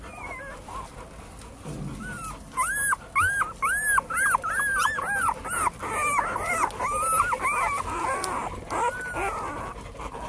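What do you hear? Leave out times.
Cane Corso puppies whimpering.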